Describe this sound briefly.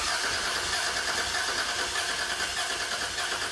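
A 1998 Toyota 4Runner's 3.4-litre V6 (5VZ-FE) cranking over on the starter, with the number two spark plug removed, for a cranking compression test.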